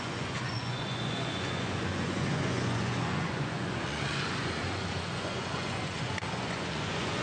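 Steady traffic noise with a low engine drone.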